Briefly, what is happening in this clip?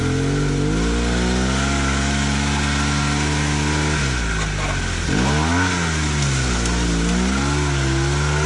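Arctic Cat Wildcat Trail 700 side-by-side's single-cylinder engine heard from inside the cab while driving off-road, revving up and down.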